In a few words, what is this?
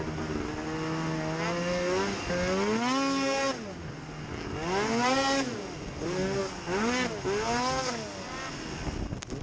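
snowmobile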